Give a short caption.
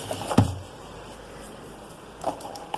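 Cardboard shipping box being unwrapped and opened by hand: clear plastic film crinkling and tearing, cardboard flaps and foam packing peanuts rustling, with irregular sharp taps and knocks.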